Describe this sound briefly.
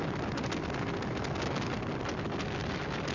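A 22-foot Velocity 300X powerboat running under way, its engine note soon buried under loud wind rushing over the microphone.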